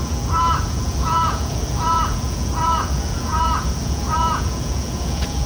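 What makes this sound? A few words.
crow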